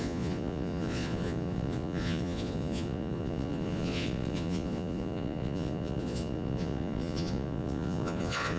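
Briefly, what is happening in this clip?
Soft handling noises as pieces of red bell pepper are put into a blender jar, over a steady low hum.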